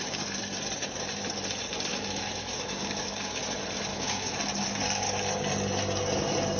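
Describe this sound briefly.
Heavy-duty 2 HP mixer grinder running steadily: a low motor hum under a loud, dense whirring hiss.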